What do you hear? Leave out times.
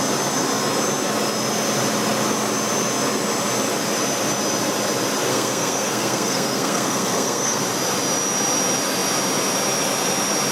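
BAC Strikemaster's Rolls-Royce Viper turbojet at high power during take-off and climb-out, heard inside the cockpit.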